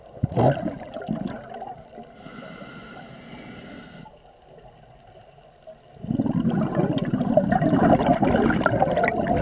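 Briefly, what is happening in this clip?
Scuba diver breathing through a regulator underwater.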